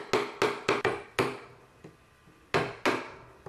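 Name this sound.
chisel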